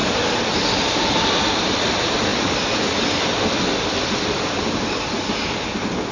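A Berlin U-Bahn train running past the platform: a loud steady rumble of wheels on the rails, with a faint high whine above it. The sound eases off near the end as the last cars go by.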